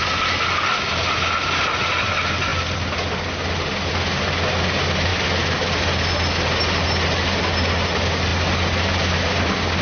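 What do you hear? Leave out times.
Heavy diesel machinery running steadily.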